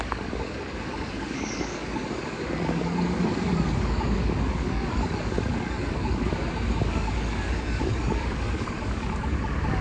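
Street traffic noise: a steady wash of passing vehicles with a low rumble that grows louder about three and a half seconds in.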